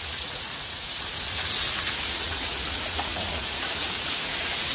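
Downpour of thunderstorm rain: a steady hiss of heavy rain falling.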